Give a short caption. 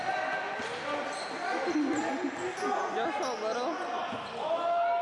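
Basketball bouncing on an indoor court floor during play, with players' voices calling out across the gym.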